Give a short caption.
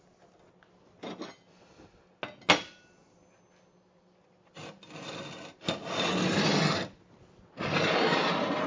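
Electric welder tack-welding a frame of steel angle.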